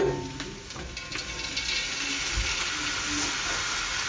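Two sharp clinks of a metal bowl against the pot right at the start, then a steady sizzle that builds about a second in as soaked green lentils land on grated vegetables frying in oil.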